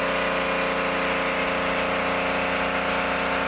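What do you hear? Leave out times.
CNC milling machine running and cutting: a steady hum with several whining tones over a hiss.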